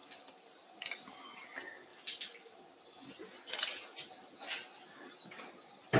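Steel surgical instruments clicking and snipping: a string of short, sharp metallic clicks about a second apart, with a duller knock near the end.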